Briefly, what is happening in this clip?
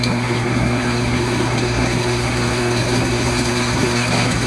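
10-inch Logan metal lathe running with a steady motor hum while a lathe tool, fed by hand, cuts a register into the face of the spinning workpiece. A high cutting sound comes in two spells.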